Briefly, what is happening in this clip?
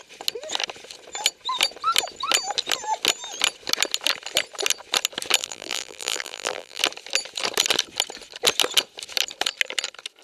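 Rapid, irregular jingling and clicking of metal tags and the camera rig strapped to a moving dog, rattling with each stride.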